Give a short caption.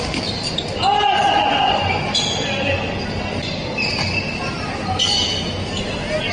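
Badminton rally in a large echoing hall: repeated sharp cracks of rackets striking the shuttlecock.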